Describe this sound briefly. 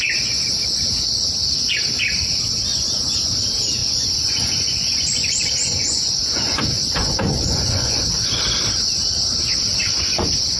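A steady, high-pitched chorus of insects.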